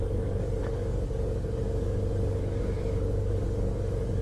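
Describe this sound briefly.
Log truck's diesel engine idling, heard inside the cab as a steady low hum.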